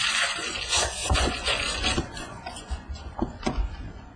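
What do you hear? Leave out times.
Hard plastic trading-card cases and cards handled on a tabletop: several sharp clicks and knocks as a case is set down and picked up.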